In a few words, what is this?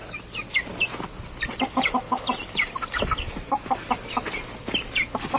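chicken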